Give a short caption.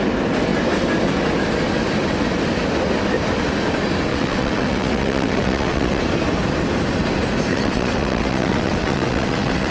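Freight cars rolling past close by: a steady, loud rumble and clatter of steel wheels on the rails that goes on without a break.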